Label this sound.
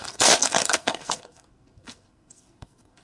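card pack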